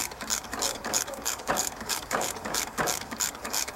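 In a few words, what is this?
ratchet wrench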